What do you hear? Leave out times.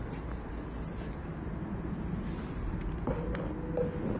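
A short insect chirp.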